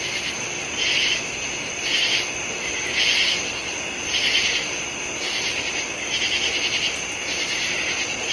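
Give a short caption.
Night insect chorus.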